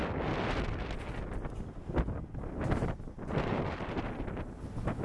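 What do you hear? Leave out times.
Wind buffeting the microphone in gusts.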